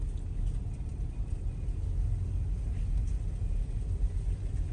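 Car engine and tyres making a steady low rumble, heard from inside the cabin while creeping along a snowy road.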